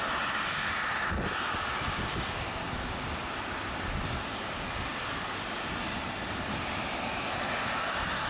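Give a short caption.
Airliner jet engines running, a steady broad rush.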